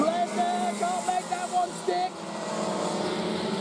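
Several racing kart engines running at speed together in a steady drone, with an excited voice over it for the first couple of seconds.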